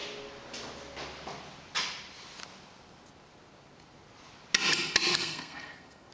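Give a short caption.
Footsteps and light clicks beside an old elevator's lit hall call button, over a faint steady hum.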